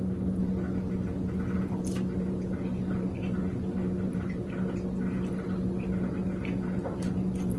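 A person eating soft steamed rice cake in coconut cream: quiet chewing and squishy mouth sounds, with a few faint light clicks of a spoon and fork against a plate, over a steady low hum.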